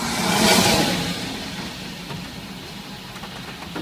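A car passing on a wet road, its tyre hiss swelling to a peak about a second in and then fading, over a low steady hum.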